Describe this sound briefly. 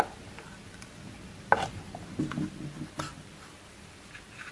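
An old wooden drawer being pried apart with a flat metal blade.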